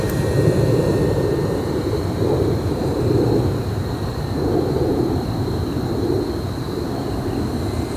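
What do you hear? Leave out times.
Ultra-micro RC trainer plane (HobbyZone Apprentice STOL S) flying sport aerobatics: a faint electric-motor and propeller whine whose pitch rises and falls with throttle and passes, over a steady low rushing background.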